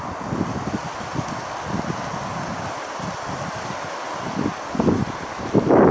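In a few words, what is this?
wind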